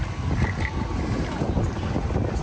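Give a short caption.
Wind buffeting the microphone of a camera carried on a moving bicycle, a steady low rumble, with a few faint short high notes.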